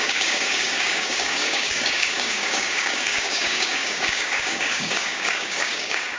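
Audience applauding steadily, with a roomful of hands clapping at once; near the end the clapping thins and single claps begin to stand out.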